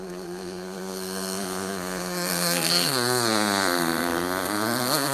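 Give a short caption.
Enya 19V glow two-stroke engine of a 1/8-scale RC buggy running with a steady high buzz.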